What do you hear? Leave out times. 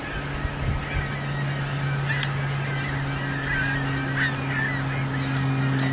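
Wild turkeys calling in a scratchy, chattering run of calls over a steady low hum.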